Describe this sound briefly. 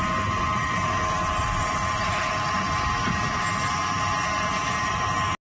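PLA compounding line running.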